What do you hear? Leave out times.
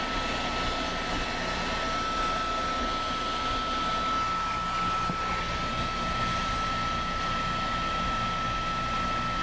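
Handheld hair dryer switched on.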